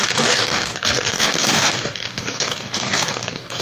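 Clear plastic pasta bag being pulled open and handled, crinkling loudly for about two seconds, then softer rustling as a hand reaches inside.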